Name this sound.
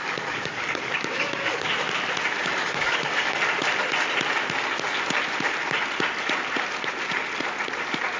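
applause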